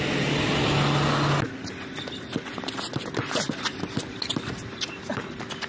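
A steady rushing noise with a low hum that cuts off abruptly about one and a half seconds in, followed by a string of sharp, irregular knocks: a basketball bouncing and players' footsteps on an outdoor hard court.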